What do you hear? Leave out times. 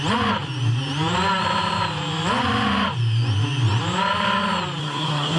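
FPV quadcopter's brushless motors and propellers whining.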